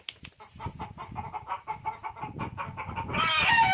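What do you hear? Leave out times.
Fish pieces frying in oil in a pan over a wood fire, a quiet sizzle.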